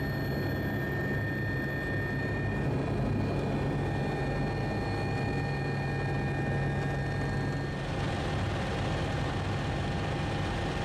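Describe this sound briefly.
Helicopter turbine and rotor noise heard inside the cockpit.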